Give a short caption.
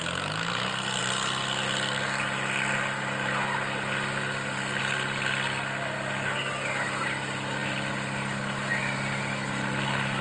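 Antique Farmall tractor engine pulling a weight transfer sled.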